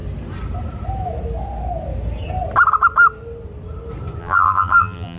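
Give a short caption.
Zebra dove (perkutut) singing.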